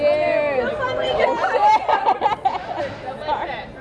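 A group of people chattering and exclaiming over one another, loud and excited, as a toast ends.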